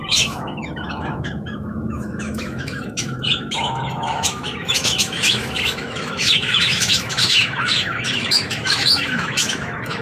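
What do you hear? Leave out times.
Many small cage birds chirping busily and without pause, dropping out suddenly for a moment several times.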